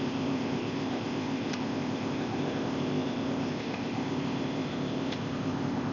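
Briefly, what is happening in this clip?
Steady low electrical hum of reef-aquarium pumps, unchanging throughout, with a few faint ticks.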